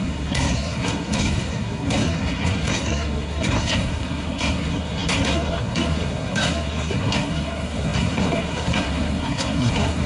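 A JSC ARES A210 hydraulic breaker on a Volvo EC750E excavator is hammering rock. Sharp metallic strikes come at an uneven pace over the steady drone of the excavator's diesel engine.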